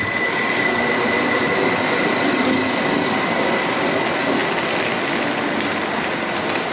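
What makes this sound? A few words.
train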